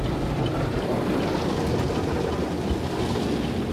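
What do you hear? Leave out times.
Belanger tunnel car wash heard from inside the car's cabin: water spraying steadily over the glass.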